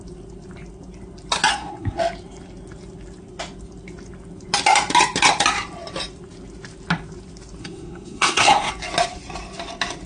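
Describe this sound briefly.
Metal utensils and cookware clinking and scraping in several short clusters of clatter, over a low steady hum.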